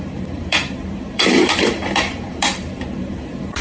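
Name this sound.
metronome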